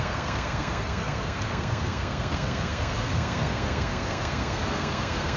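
Steady wind buffeting the microphone with a low rumble, over the continuous wash of sea surf breaking on a rocky shore.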